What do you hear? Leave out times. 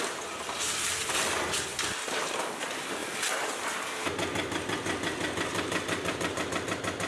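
Heavy hydraulic breaker hammer (a 4000 kg unit on an excavator) pounding reinforced concrete, in long runs of rapid, even blows with short pauses between them.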